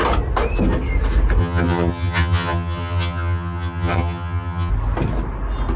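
Foil-faced sound-deadening mat being rolled and pressed onto a bare van's sheet-metal side panel with a small hand roller: scattered sharp crackles and clicks, the loudest just after the start, over a steady low hum.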